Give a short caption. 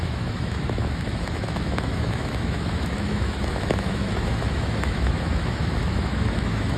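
Steady rain mixed with snow falling onto wet asphalt and grass, an even hiss of drops with a low rumble underneath.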